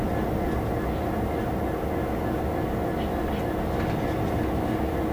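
Cab interior of a moving Class 66 diesel-electric locomotive: its EMD two-stroke V12 engine running steadily under the rumble of the wheels on the rails, with a few faint clicks as the wheels run over pointwork.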